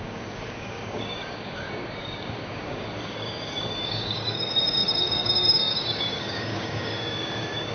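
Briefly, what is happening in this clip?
JR Freight EF210 electric locomotive moving slowly through a freight yard.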